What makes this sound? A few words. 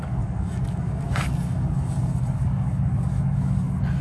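aerosol spray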